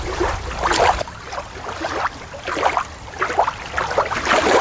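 Water lapping and splashing in shallow water by a rock. About a second in, the sound cuts to open sea water, with a series of short, irregular splashing noises.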